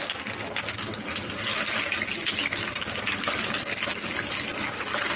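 Breadcrumb-coated potato balls deep-frying in hot oil, a steady sizzle with small crackles that grows a little louder about one and a half seconds in.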